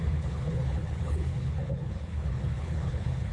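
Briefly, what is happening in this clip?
Steady low rumble of wind buffeting the camera's microphone over the rush of river riffles around a small fishing boat.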